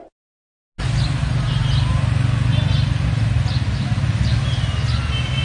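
A short chime dying away right at the start, then from about a second in a steady low rumble of a diesel train still far off down the track. Birds chirp over it now and then.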